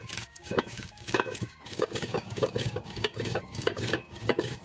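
Cast-iron roller grinder: the iron wheel is rolled back and forth in its cast-iron trough, crushing and grinding dried chillies and spices. It makes repeated crunching, scraping strokes, several a second.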